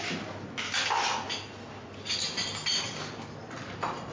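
Plates and cutlery clattering and clinking in a few short bursts.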